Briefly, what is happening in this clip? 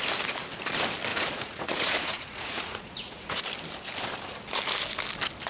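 Footsteps crunching and crackling through dry leaf litter on the forest floor, in an uneven walking rhythm, with a faint steady high tone underneath.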